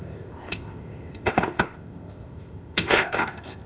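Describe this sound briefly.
Clinks and knocks of a steel reset-solenoid housing and its cable being handled and set down on a glass-topped bench.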